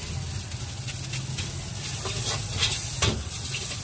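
A steel ladle scraping and tossing fried rice in a black metal wok, with short clanks and one louder knock a little over three seconds in. Under it runs a steady low rumble and hiss from the gas burner and the hot pan.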